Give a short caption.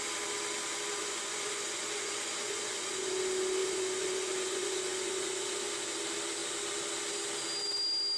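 CNC-converted 9x20 benchtop metal lathe running steadily while a boring bar cuts inside a spinning bearing adapter.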